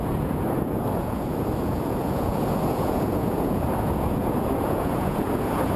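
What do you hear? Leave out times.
Steady, loud wind on the microphone from the airflow of a paraglider in flight.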